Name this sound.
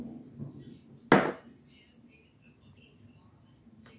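spoon stirring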